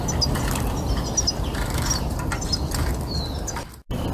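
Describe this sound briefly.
Small songbirds chirping in short, high calls over steady outdoor background noise.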